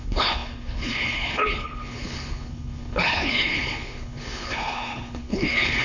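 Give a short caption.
A man breathing hard.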